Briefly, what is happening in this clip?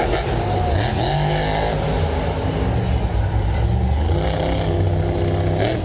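Monster truck's supercharged big-block V8 revving hard and easing off again and again as the truck ploughs through deep mud.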